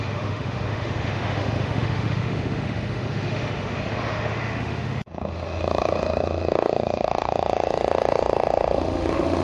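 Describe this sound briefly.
Eurocopter EC135 air-ambulance helicopter flying in to land.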